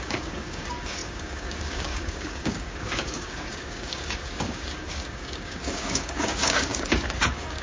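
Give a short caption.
Guinea pig eating leafy greens and carrot: faint, irregular crunching and nibbling clicks.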